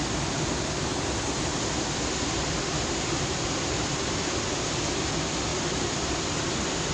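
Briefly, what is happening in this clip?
Steady rush of flowing water, a river or waterfall close to the microphone.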